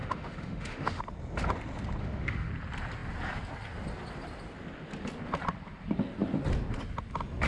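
Mountain bike riding fast over rough concrete and stone paving: a steady low rumble from the tyres, with frequent sharp knocks and rattles as the bike hits bumps, loudest near the end.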